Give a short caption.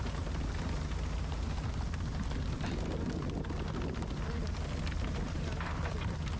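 Steady noise of a fishing boat at work: the engine's low drone under the rush of water spray hitting the sea surface, with wind on the microphone.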